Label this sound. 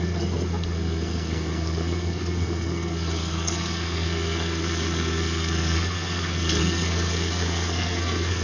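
diesel engine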